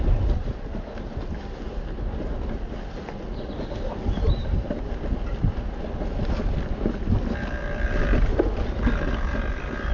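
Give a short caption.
A mountain bike rattling and knocking over rough trail, with wind rushing loudly across the rider's camera microphone.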